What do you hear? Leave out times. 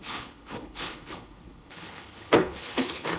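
Hands pressing and kneading iceberg slime, its dried crust giving many quick crackles and crinkles.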